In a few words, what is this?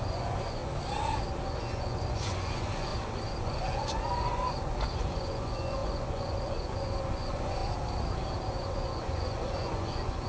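cricket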